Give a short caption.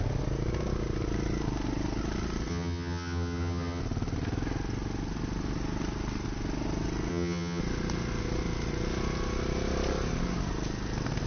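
Trial motorcycle engine running at low revs while ridden slowly over rough ground, its pitch rising and falling with small throttle changes.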